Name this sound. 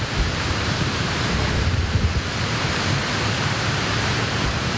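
hiss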